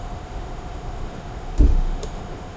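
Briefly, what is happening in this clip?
Clicks from working a computer mouse and keyboard, several coming in quick pairs.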